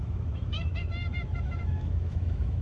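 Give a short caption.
Steady low outdoor rumble.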